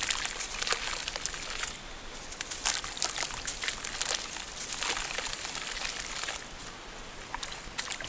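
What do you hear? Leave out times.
Dry clay chunks crumbled and squeezed by hand into a tub of water: a steady run of gritty crumbling and crackling.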